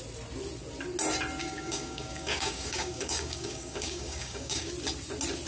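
Whole spices (cinnamon, cloves, fennel seeds) and a bay leaf sizzling in hot oil in a kadai while a steel spoon stirs and scrapes them against the pan. About half a second in, the spoon strikes the pan with a loud clink that rings briefly, followed by lighter taps and scrapes.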